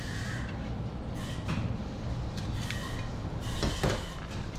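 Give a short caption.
Large knife slicing and scraping through a whole yellowfin tuna on a plastic cutting board, with a few sharp knocks as the fish and blade meet the board, over a steady low hum.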